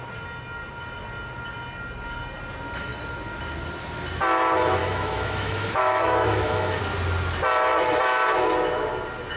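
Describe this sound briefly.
Diesel locomotive horn sounding a chord in repeated blasts: a long one, a short one and another long one.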